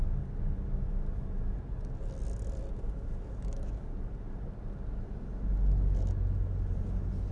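Engine and road noise of a slowly moving vehicle, heard from inside the cab: a steady low rumble that grows louder about five and a half seconds in.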